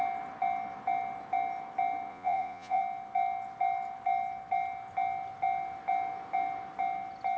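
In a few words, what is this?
level crossing bell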